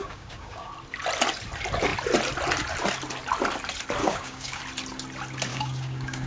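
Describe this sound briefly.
A husky wading and splashing through the water of an above-ground pool as it climbs out onto a wooden step, with sloshing and dripping.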